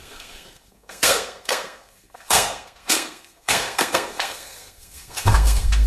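A run of loud, sharp bangs: five heavy ones spaced about half a second apart, then a quicker patter of lighter knocks, then a deep low boom that comes in near the end.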